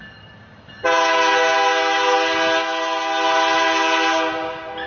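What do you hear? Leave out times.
Norfolk Southern locomotive's multi-chime air horn sounding the grade-crossing signal as the train approaches.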